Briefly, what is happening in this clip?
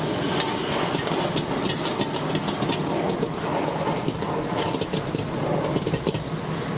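Metal ladle repeatedly clanking and scraping against a steel wok as prawns in sauce are stir-fried, over the steady rush of a high-flame gas wok burner and the sizzle of the food.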